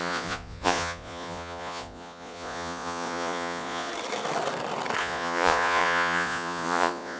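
Skateboard clacking twice about half a second in, then its wheels rolling over brick paving, growing louder with a knock near the end before it cuts off.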